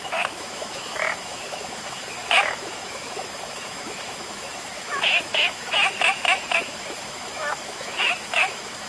Ecological pool Renxiang(仁祥生態池), Puli, Taiwan - Ecological pool Renxiang
Family Pararasbora moltrechti。
Zoon H2n (XY+MZ) (2015/09/05 003), CHEN, SHENG-WEN, 陳聖文
Nantou County, Taiwan